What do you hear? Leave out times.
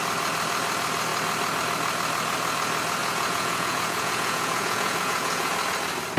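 School bus engine idling steadily, heard close through the open engine cover inside the bus.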